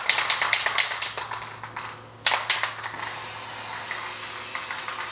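Aerosol can of spray lacquer: the mixing ball rattling rapidly as the can is shaken, then, after a short pause, the nozzle is pressed and a steady spray hiss starts about two and a half seconds in.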